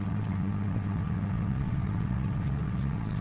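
Steady low machine hum with a few faint light clicks over it.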